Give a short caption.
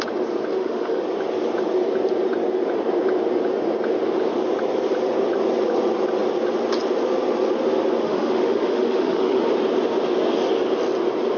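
Steady drone of tyre and engine noise inside a car cruising on a motorway, growing slowly louder over the stretch.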